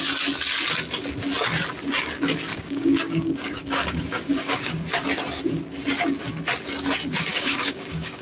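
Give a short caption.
Paper packaging being cut with scissors and torn open, rustling and crinkling in uneven bursts.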